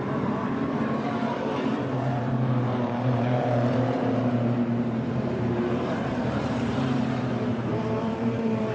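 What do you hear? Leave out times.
Several winged stock car engines running together at low, fairly steady revs, their notes rising and falling a little as the cars circulate slowly in a line.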